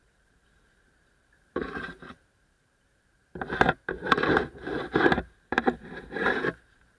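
Close scraping and rubbing noises right at the worn camera: one short spell about one and a half seconds in, then several rough strokes with a few sharp knocks from about three and a half to six and a half seconds in.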